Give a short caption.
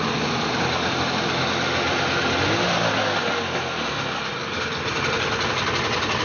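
Yamaha 25 hp Enduro two-stroke outboard motor running steadily at idle, with its propeller churning a test barrel of water.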